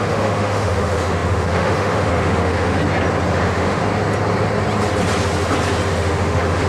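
Diesel engine and hydraulics of a Hitachi 870 XXL demolition excavator running steadily with a low drone, and a few faint knocks.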